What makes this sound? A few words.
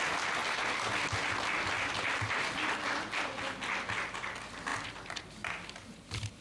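audience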